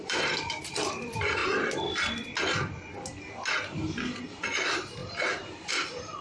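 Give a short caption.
Metal spatula scraping and clinking against a metal cooking pan while stirring ginger paste and spices frying in ghee, in a run of irregular scrapes and knocks.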